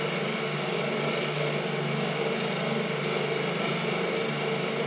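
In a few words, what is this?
lathe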